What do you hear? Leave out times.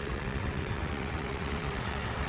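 Heavy trucks passing on a highway.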